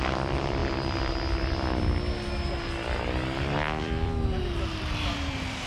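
Mikado Logo 700 electric RC helicopters flying 3D aerobatics overhead. The buzz of the rotors and motors rises and falls in pitch as the blades are loaded and unloaded through the manoeuvres.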